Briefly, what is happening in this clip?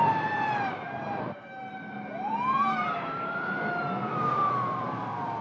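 Police car sirens wailing as patrol cars speed past, over the noise of their engines.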